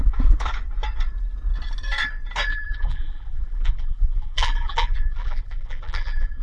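Metal tubes and steel-framed chairs clinking and clanking as they are handled. The knocks are sharp and irregular, and several leave a short metallic ring, over a low rumble.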